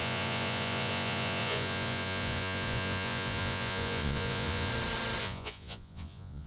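A steady mechanical hum with a fixed pitch and several overtones, which stops abruptly about five and a half seconds in. A few sharp knocks follow.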